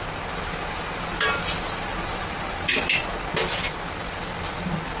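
Metal kitchenware clinking as it is handled: four short clinks, one about a second in and three close together around two and a half seconds in, over a low steady background.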